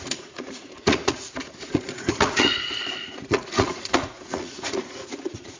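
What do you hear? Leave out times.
Irregular clattering, knocking and rattling of a turntable's plastic base and housing being handled and fitted back together, over a faint steady hum.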